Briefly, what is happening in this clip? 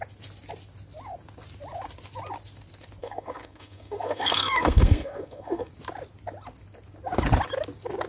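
Francolins foraging at a seed feeder: irregular light patter and pecking of feet and bills, with a few soft clucks and chirps.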